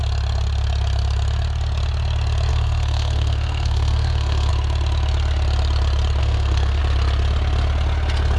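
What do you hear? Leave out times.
Ford 6610 tractor's diesel engine running steadily.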